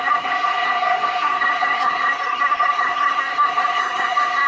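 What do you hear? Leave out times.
Dutch level crossing warning bell ringing in a fast, even pulse while the barrier booms rise after the train has passed.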